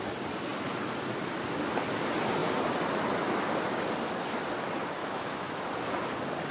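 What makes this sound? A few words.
ocean waves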